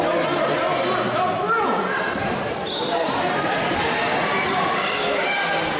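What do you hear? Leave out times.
Live basketball game in an echoing gymnasium: spectators and players calling out over one another, with the ball bouncing on the hardwood court.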